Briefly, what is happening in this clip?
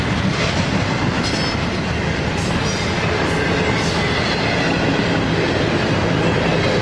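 Double-stack intermodal freight cars rolling past at speed: a steady loud rumble of steel wheels on rail, with scattered sharp clicks.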